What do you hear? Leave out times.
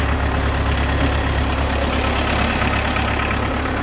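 Diesel engine of digging machinery running steadily with a low drone.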